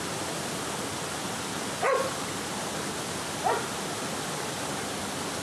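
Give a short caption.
Steady rush of a waterfall cascading over rocks into a pool.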